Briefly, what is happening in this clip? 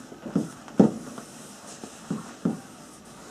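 Paintbrush strokes on a stretched canvas.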